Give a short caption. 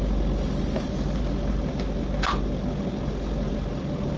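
Scattered sharp clicks and taps of kitchen utensils, a metal spoon scraping and knocking in a plastic food-chopper bowl.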